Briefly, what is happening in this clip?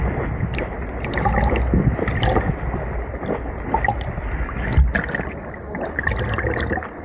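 Sea water splashing and sloshing around a camera held at the surface while swimmers in fins kick and stroke, water washing over the microphone in irregular gushes.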